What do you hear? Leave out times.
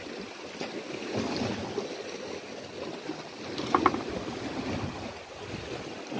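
Sea waves washing against a rocky shore, swelling and fading, with wind on the microphone.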